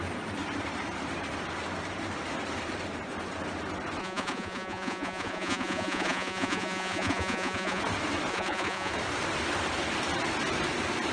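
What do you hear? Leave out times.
O gauge model trains running on the layout's track.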